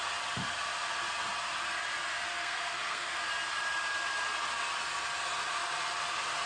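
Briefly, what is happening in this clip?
Handheld hair dryer blowing steadily on wet hair, with a faint whine over the rush of air.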